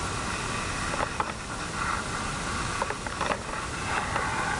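Fire hose nozzle spraying a straight stream of water, a constant rushing hiss, with a few brief knocks.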